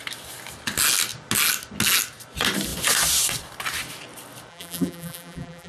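Cardstock being handled and slid into place as a stamped card front is matted onto black cardstock: about half a dozen short, quiet rasping strokes of paper, the longest about three seconds in.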